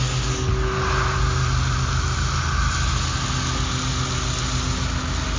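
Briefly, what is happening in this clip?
Garden hose spray nozzle hissing steadily as water sprays onto grass, run to flush out sun-heated water until it comes out cold. A steady low hum runs underneath.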